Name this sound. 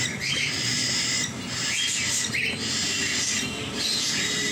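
cockatiel chick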